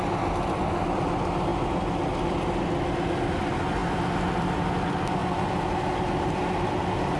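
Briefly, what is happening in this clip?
Steady road and engine noise inside a moving vehicle on a wet highway, with a constant drone.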